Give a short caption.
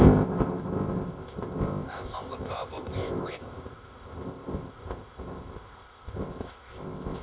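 Wind buffeting a camcorder microphone.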